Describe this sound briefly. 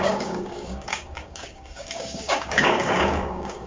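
Inflated latex 260 pencil balloon being twisted by hand into a chain of bubbles: continuous rubbing and squeaking of the latex, with short scratchy bursts.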